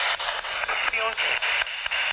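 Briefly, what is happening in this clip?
Spirit box (ghost box) radio scanning through stations: steady static chopped into rapid, even pulses as it sweeps.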